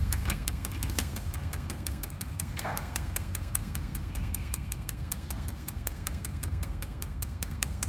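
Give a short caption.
Round foam sponge dauber patting paint through a plastic wall stencil.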